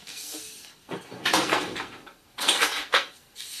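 Handling noise on a workbench as an RC truck and small parts are shifted and picked up. There are two bursts of rattling and scraping: the first about a second in, lasting about a second, and a shorter one near the three-second mark.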